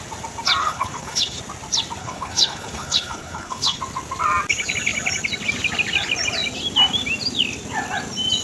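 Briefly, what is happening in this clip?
Outdoor birdsong.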